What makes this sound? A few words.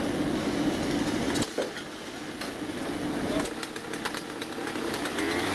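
petrol engine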